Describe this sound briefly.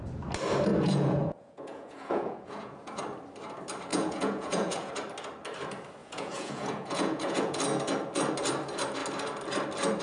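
Metal clicks, scrapes and rattles of a garbage disposal's 3-bolt sink mount being assembled by hand: stainless sink flange, snap ring, and mounting rings with their screws.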